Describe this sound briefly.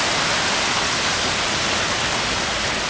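Heavy downpour of rain beating on roofs, spruce branches and pavement.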